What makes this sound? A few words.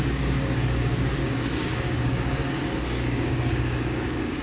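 diesel locomotive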